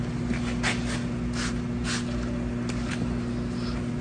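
Several short hissing squirts from a trigger spray bottle, with rubbing as the painted side of a milling machine is wiped down. A steady low hum runs underneath.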